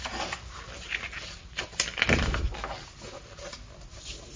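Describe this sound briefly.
Pages of a large hardback art book turned by hand one after another: paper rustling and swishing as each page lifts and falls, with soft taps as it settles and hands brush the paper flat.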